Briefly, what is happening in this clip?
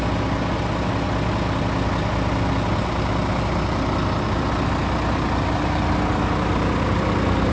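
Scania R450 truck's 13-litre inline-six diesel engine idling steadily.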